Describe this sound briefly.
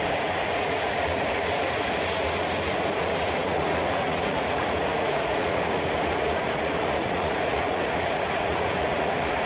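Steady running noise heard inside the carriage of a CNR Changchun DKZ47 metro train travelling at an even speed through a tunnel: wheels rolling on rail, with a continuous mid-pitched roar that does not rise or fall.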